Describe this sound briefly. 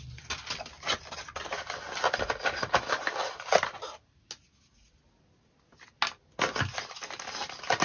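Cardboard box and plastic packaging being handled and opened: irregular bursts of rustling and tearing.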